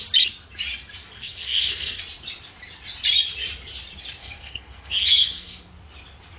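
Budgerigars chirping in a run of short, high calls, dying down over the last second or two.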